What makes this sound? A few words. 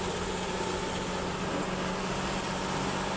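bus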